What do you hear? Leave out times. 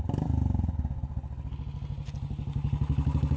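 Royal Enfield Bullet BS4 motorcycle's single-cylinder engine being ridden, with an even thumping exhaust beat that rises and falls with the throttle.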